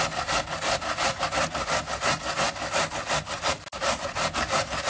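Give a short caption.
Raw potatoes being grated on a coarse grater.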